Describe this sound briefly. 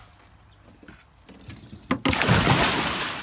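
An alligator gar thrashing at the surface.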